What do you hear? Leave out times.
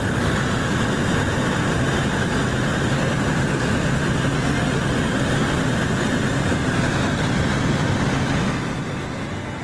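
Steady drone of a small plane's engine heard inside the cabin in flight.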